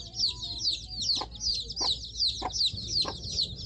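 Birds chirping rapidly and without pause: a dense run of short, high, falling chirps, several a second. Short soft knocks come about every half second in the second half.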